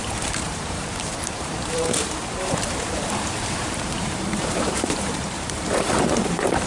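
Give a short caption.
Steady hiss of rain and flowing brook water.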